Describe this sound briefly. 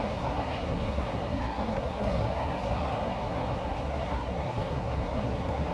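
Container flat wagons of a freight train rolling past at speed: a loud, steady rush of steel wheels on rail.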